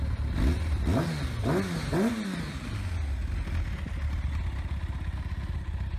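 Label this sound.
motorcycle engine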